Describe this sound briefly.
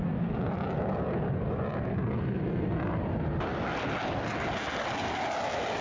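JASDF F-15 fighter jets flying past in formation, their twin jet engines making a loud, continuous roar.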